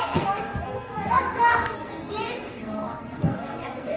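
Young children playing and calling out, their high voices coming and going, with a few soft thumps from tumbling on a padded play floor.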